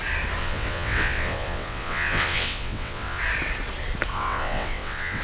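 A crow cawing about five times, roughly once a second, over a low steady rumble.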